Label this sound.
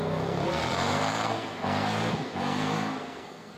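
car engine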